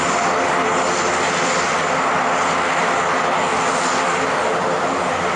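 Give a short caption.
Beechcraft King Air 350i's twin Pratt & Whitney PT6A-60A turboprops running at taxi power.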